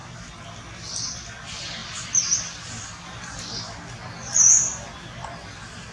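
Birds chirping: a handful of short, high-pitched chirps, some dipping and rising in pitch, the loudest a little after halfway, over a faint low hum.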